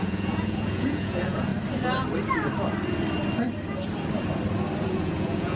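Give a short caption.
Small petrol engines of Autopia ride cars idling in a steady low hum.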